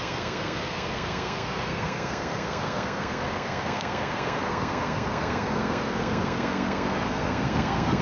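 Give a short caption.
Steady rushing of a waterfall: water pouring in several streams over rock ledges, a continuous even wash of noise.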